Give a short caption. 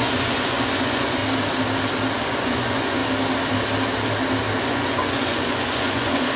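Sliced onions hitting hot mustard oil in a kadai.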